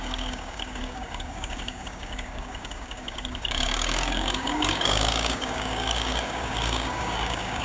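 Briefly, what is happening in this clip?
Wheel loader's diesel engine running under load as it scoops and pushes snow.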